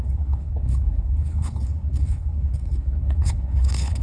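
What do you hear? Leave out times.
Small sheet of origami paper being folded and creased by hand: irregular crisp crackles, rustles and pressing sounds as the folds are made and run down with the fingers, over a steady low hum.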